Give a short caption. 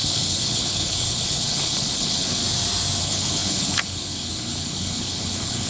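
Outdoor summer ambience.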